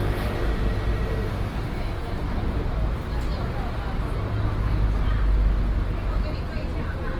Walking on the streets, Traffic Sound, In the corner of the road, Bakery shop